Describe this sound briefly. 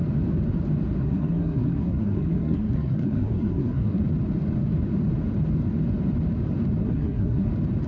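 Boeing 737-800 jet engines running during taxi, heard inside the passenger cabin as a steady low rumble.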